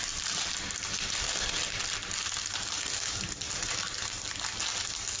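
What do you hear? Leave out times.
Crinkling and rustling of the plastic packaging on a roll of filo pastry as fingers pick and pull at it to get it open: a steady crackle of many small ticks.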